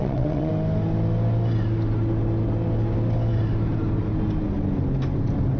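Autozam AZ-1's small turbocharged three-cylinder engine heard from inside the cabin, pulling hard. Just after the start the note breaks for an upshift, then the pitch climbs slowly, falls away over the next two seconds as the car slows, and changes again near the end. A few sharp clicks come through over the engine.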